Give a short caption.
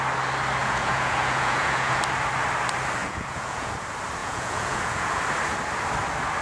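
Freight train of autorack cars rolling past, a steady rumble of wheels on rail heard from a distance, with a few sharp clicks.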